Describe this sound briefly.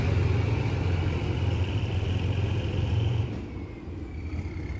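Diesel locomotive running with a steady low rumble and a slowly rising whine.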